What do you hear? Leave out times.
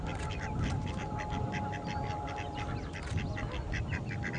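A large flock of ducks and geese calling continuously, many short calls overlapping in a dense chatter. Underneath runs a steady tone that slides slowly down in pitch.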